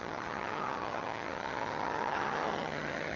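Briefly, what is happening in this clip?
City street traffic.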